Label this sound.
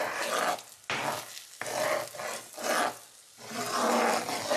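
spatula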